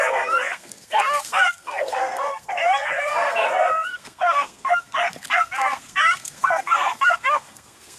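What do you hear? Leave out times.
Pack of beagles baying as they run a rabbit.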